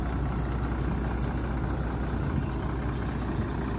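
Mercedes-Benz OH 1526 bus's diesel engine running steadily at low revs as the bus pulls slowly away, heard from behind through its box-type trapezoid exhaust.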